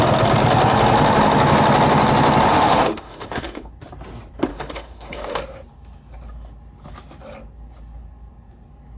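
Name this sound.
sewing machine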